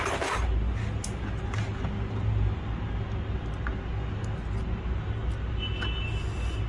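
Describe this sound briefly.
Handling noise.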